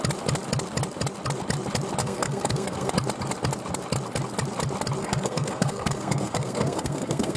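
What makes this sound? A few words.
stationary engine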